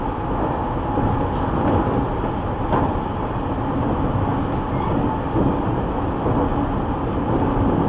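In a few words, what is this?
electric train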